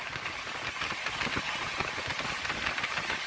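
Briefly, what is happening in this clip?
Express passenger train running, heard from inside the coach: a steady rushing noise with dense, irregular rattling and clicking from the wheels and the coach.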